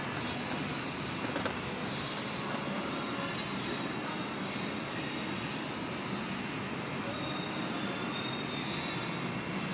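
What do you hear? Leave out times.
Steady, even rushing room noise with faint high whines over it and no speech.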